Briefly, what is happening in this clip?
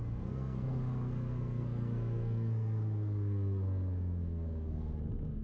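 Straight-piped 2004 Subaru WRX STI's turbocharged 2.5-litre flat-four running at a light cruise, loud inside the cabin.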